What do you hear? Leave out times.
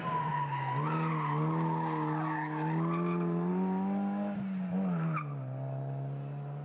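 Race car engine pulling hard uphill and passing close.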